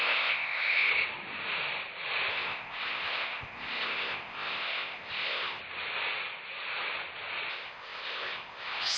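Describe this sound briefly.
Hand wet sanding of a rusty steel tractor hood.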